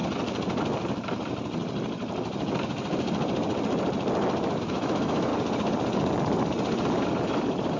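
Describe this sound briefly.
Engine of a small motor vehicle running steadily, heard from on board as it travels along.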